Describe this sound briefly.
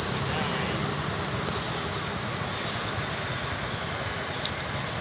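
Steady low outdoor rumble of distant road traffic by a roadside.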